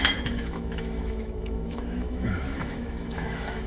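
Scattered light clinks and clicks of hard objects being knocked or handled, several in quick succession in the first second and another near the middle, over a steady low hum.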